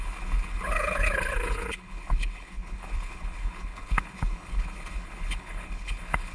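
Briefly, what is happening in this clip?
A pony-drawn carriage running over grass with a steady low rumble.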